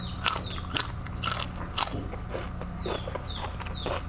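A person chewing crunchy food, biting and crunching about twice a second in a steady rhythm.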